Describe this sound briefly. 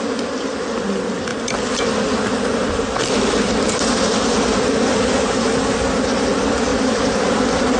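Wild honeybees buzzing steadily around their opened ground nest as comb is pulled out, the hum slowly growing louder, with a couple of faint clicks.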